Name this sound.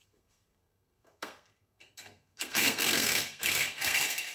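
cordless drill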